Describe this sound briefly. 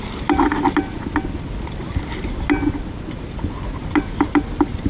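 Irregular sharp knocks and slaps on a small boat.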